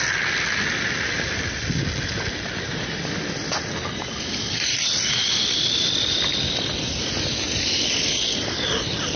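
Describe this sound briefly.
Small electric motors of Tamiya mini 4WD cars whirring as they run on concrete: a steady high hiss.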